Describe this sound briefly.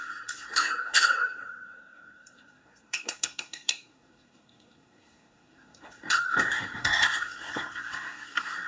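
Jingling, clattering cat toy batted by a kitten.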